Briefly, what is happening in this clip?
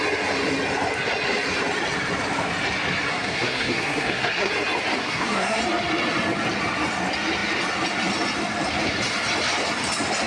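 Passenger coaches of a long train passing at close range. Their steel wheels clatter over the rail joints in a loud, steady rolling noise.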